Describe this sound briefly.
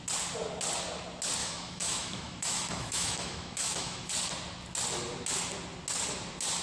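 Double dutch jump ropes slapping a wooden gym floor as they are turned.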